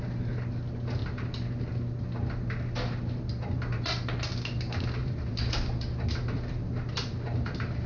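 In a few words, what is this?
impact wrench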